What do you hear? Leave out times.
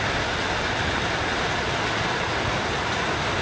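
Steady rain falling on wet ground and puddles, an even hiss that does not let up.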